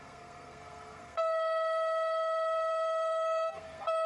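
Air horn of a Thai railway QSY diesel-electric locomotive sounding one long, loud steady blast of about two seconds, then a short toot on the same note: the departure signal.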